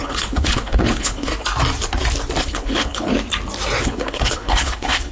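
Close-miked chewing and lip smacking from a mouthful of khichuri and chicken: a fast, irregular run of wet clicks and smacks.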